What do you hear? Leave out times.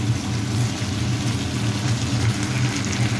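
Potatoes and freshly added spinach sizzling in a frying pan over a steady low hum.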